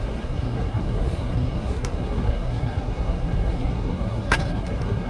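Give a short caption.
Steady rush of churning tailwater below a dam, a dense low noise that never lets up.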